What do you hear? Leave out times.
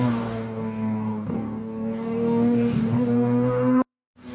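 Historic rally car engines revving hard as the cars race along a tarmac stage. The engine note climbs and drops with gear changes.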